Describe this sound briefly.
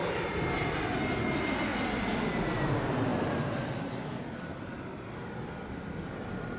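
Jet airliner passing by.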